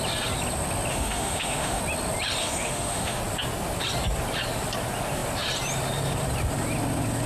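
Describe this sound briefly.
Woodland ambience: birds calling in short scattered notes over a steady high-pitched insect drone and a constant background hiss.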